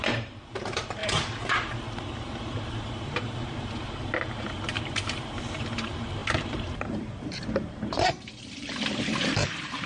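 Water boiling in a pan, with several sharp clinks of cookware. Near the end hot water rushes out as the pan is tipped and poured into a mesh strainer in the sink.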